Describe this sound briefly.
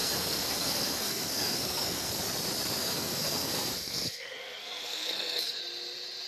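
Slab cutting machine's blade cutting through a concrete slab, a loud steady grinding hiss.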